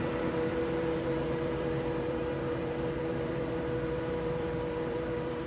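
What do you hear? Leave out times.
Claas Jaguar 880 self-propelled forage harvester running at working speed while chopping maize for silage: a loud, steady machine drone with several steady whines from the spinning chopper drum and blower.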